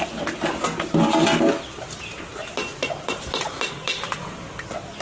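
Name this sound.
knife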